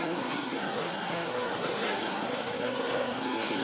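New York City subway car standing at the platform, its air-conditioning and on-board equipment giving a steady hum with several held tones.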